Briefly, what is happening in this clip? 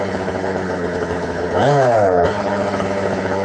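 Husqvarna 455 Rancher chainsaw's two-stroke engine idling steadily.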